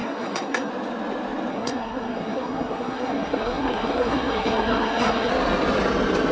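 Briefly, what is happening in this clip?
A few light clicks of metal cookware being handled.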